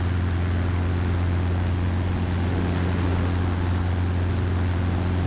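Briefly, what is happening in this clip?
Robinson R22 helicopter in cruise flight: a loud, steady low drone of rotor and engine with an even rush of air over it, unchanging throughout.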